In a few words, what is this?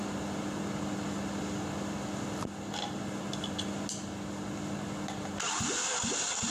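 engine cranking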